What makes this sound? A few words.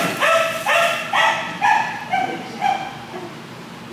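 dog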